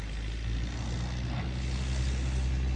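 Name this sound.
engine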